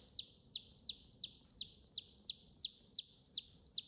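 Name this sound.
chick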